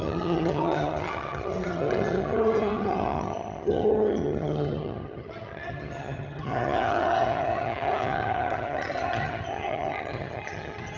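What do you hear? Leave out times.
A basketball being dribbled and bounced on a hardwood gym floor during live play, with shouting and talking from players and spectators echoing around the large gym.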